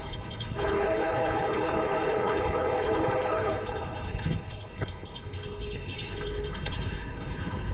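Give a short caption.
Multi-note air horn of an approaching CSX manifest freight led by a GP40-2 diesel locomotive, sounding a string of long blasts with one short one, in the pattern of a grade-crossing signal.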